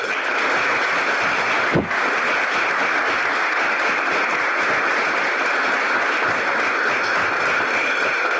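Audience applauding: a dense, steady clapping that starts right away, holds for about nine seconds and dies away near the end.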